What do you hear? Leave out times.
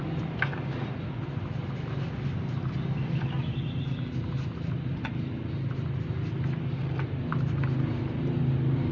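A motor vehicle engine running with a low steady hum.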